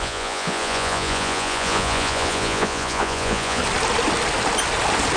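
Fast, shallow river water rushing over rocks around a bamboo footbridge, a steady rushing noise, with a few faint clicks.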